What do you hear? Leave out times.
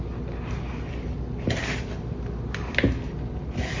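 Bare hands kneading and squeezing a dry, crumbly peanut-butter dough in a mixing bowl.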